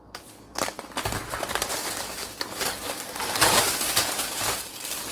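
Thin plastic carrier bag rustling and crinkling as a hand rummages inside it, loudest about four seconds in.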